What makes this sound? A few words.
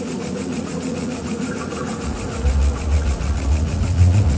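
steam engine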